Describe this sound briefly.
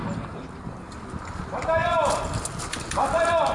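Ceremonial volley of blank musket fire from a long line of marchers.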